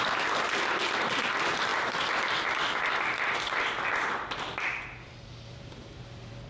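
Audience applauding, the clapping dying away about four and a half seconds in and leaving only a faint low steady hum.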